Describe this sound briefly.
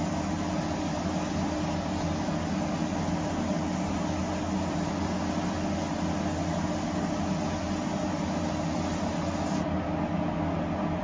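Spray gun hissing as it sprays spray-chrome chemicals onto a metal bumper overrider.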